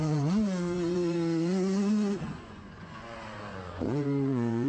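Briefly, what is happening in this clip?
Yamaha YZ125X's 125cc two-stroke single-cylinder engine revving hard and falling off again several times as the dirt bike is ridden through bermed turns, the throttle opened out of each corner and chopped going into the next.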